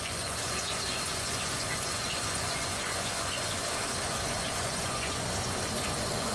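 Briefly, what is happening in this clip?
Water boiling in a vapor phase soldering tank, a steady hiss with many small scattered pops of bubbles; it is the water layer above the Galden fluid boiling off.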